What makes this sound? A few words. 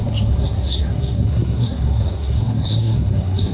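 bird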